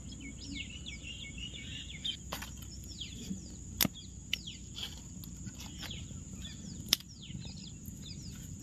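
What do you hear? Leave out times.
Outdoor field ambience: many birds chirping in short, quick calls over a steady background hiss, with a constant high-pitched tone and a few sharp clicks.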